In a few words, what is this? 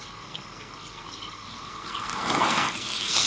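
thermite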